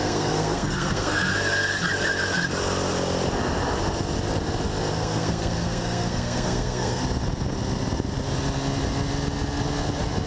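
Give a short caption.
A Sodi RX-250 kart's small engine, heard onboard, rising in pitch as it accelerates out of the corners and falling off as the driver lifts for the next turn, several times over.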